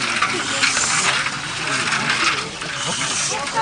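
Water sloshing and splashing as several gold pans are swirled and dipped in a shallow stream, in uneven swells, under faint background chatter.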